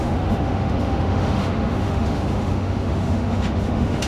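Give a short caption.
Steady road and engine noise inside a tour coach cruising on a motorway.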